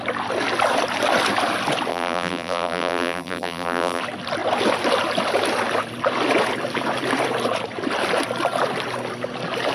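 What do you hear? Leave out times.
Water splashing and sloshing as feet wade through shallow lake water: a German Shepherd puppy paddling along the shore.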